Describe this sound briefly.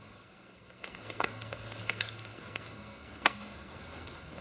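Hands handling a plastic blister pack and a small accessory.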